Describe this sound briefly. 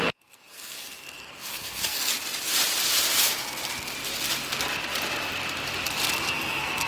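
Steady outdoor rushing noise, broken by abrupt edits, with a faint steady high whine running through most of it.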